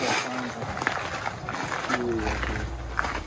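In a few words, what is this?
footsteps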